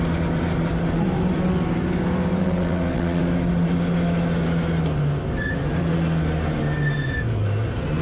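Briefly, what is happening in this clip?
Volkswagen Golf Mk1 race car engine, heard from inside the car, running hard at high, steady revs. The revs drop briefly a few times.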